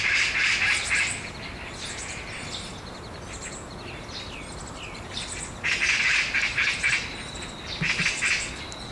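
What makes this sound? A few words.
woodpecker nestling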